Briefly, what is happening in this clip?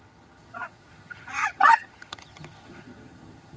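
Goose call blown by a hunter.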